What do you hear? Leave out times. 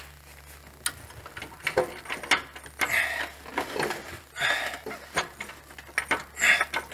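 Irregular small clicks, clinks and rustles of hands and tools working at the bolts and fittings of a backhoe's hydraulic pump, over a steady low hum.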